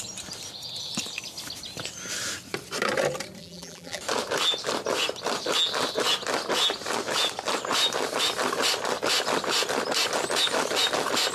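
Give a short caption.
Small foot pump worked in quick, even strokes, a rapid train of air puffs, inflating an Advanced Elements Packlite inflatable kayak.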